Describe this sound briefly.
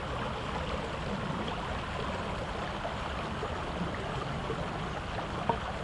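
Shallow stream flowing steadily across a concrete ford and past rocks: an even rush of running water.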